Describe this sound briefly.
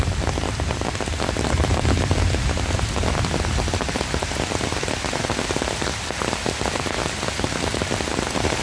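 Heavy rain falling steadily.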